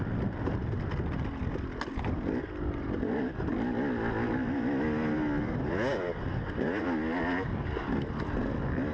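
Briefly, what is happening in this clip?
Motocross motorcycle engine racing under hard throttle, its pitch repeatedly climbing and dropping as it revs out, shifts and backs off.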